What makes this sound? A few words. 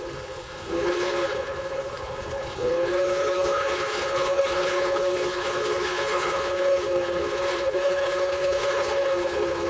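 steam locomotive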